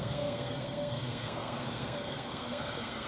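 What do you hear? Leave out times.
Kōnan Railway electric train pulling slowly into a station.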